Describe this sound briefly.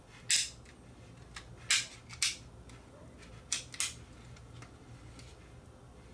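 Sharp hard-plastic clicks and clacks from a cassette tape shell being handled and taken apart: about twenty separate taps at irregular intervals, over a faint steady low hum.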